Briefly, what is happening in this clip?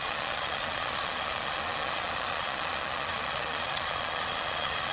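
Fendt 936 tractor's six-cylinder diesel running under load while pulling a working Grimme SE 150-60 twin-row potato harvester: steady engine and machinery noise with a high steady whine, growing gradually louder.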